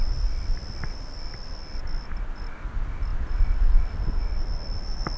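Night-time insect chorus: a continuous high-pitched trill with crickets chirping about twice a second, over a low rumble and a couple of faint clicks.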